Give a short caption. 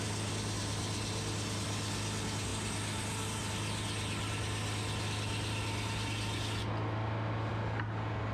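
Frick sawmill's large circular blade ripping oak cants into fence boards, driven by a supercharged GM 4-71 two-stroke diesel running steadily under load. There are two long cuts.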